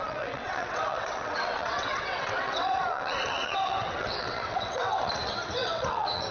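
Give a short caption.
Basketball game in a large gymnasium: basketballs bouncing on the hardwood court amid the indistinct chatter and calls of players and spectators, echoing in the hall, with a few short high-pitched squeaks.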